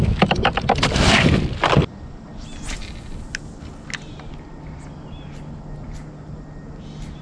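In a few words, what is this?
fish release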